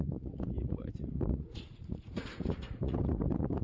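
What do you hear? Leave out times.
Loud rushing noise with many sharp knocks and rattles as a rope-jump rope pays out and shakes against the tower's metal railing while the jumper drops, with wind buffeting the microphone.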